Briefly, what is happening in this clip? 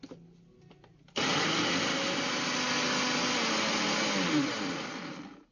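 Electric blender grinding onion, ginger and dried chillies into a wet paste. A few clicks and knocks as the jar is handled.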